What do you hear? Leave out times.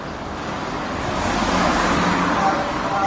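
A road vehicle passes by on the street.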